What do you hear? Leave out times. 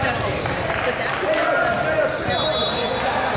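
Volleyball match in a large gym: players' voices calling and shouting, and sharp ball hits and bounces on the hardwood court, with repeated short high-pitched tones throughout.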